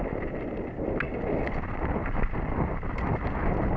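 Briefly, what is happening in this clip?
Mountain bike descending a dry dirt singletrack, heard from a helmet camera: tyres rolling over dirt and the bike rattling, with rumble that swells and fades over the bumps.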